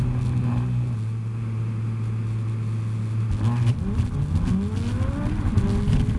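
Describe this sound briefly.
A moving car's engine and road noise, run fast as a time lapse: a steady engine hum broken by repeated short rising whines as the engine revs up.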